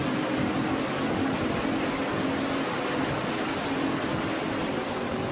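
Steady rushing noise of wind and water on a boat under way across the harbour, with a faint low hum beneath it.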